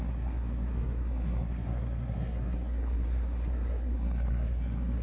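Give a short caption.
Steady low drone of an engine running evenly.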